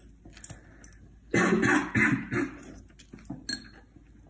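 A girl slurping in a mouthful of spicy instant ramen noodles, then coughing about four times in quick succession, mid-mouthful of the chili-sauced noodles.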